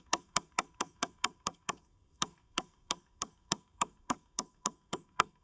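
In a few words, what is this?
toy hammer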